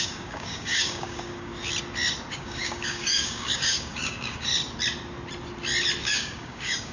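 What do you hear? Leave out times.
A flock of monk and nanday parakeets squawking nonstop.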